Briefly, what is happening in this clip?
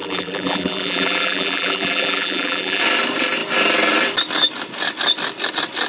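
Turning tool cutting into a large segmented wood blank spinning on a wood lathe: a loud scraping hiss that pulses rapidly and evenly.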